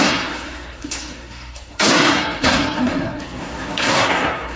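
Knocks and thuds of a router-table dust bucket box being handled and set down on a wooden workbench: four hits, the loudest about one and a half seconds in, the last a longer rattle near the end.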